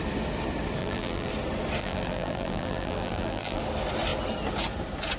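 Hako Sweepmaster B980 R ride-on sweeper running, a steady whir of its motors and rotating brushes as it drives over the pavement, with about five short sharp clacks in the second half.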